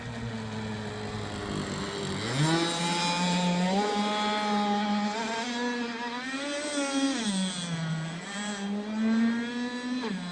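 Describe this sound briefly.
Radio-controlled speedboat's motor running at speed in a steady whine.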